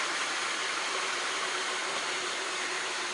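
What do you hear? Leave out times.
Tropical rainforest ambience: a steady, even hiss.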